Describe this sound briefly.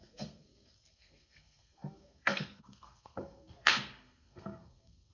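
Knife cutting up a raw whole chicken on a wooden table: scattered soft cuts and taps.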